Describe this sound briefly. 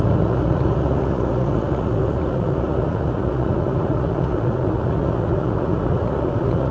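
Car cruising at highway speed, heard from inside the cabin: a steady rush of tyre and road noise over a low engine hum.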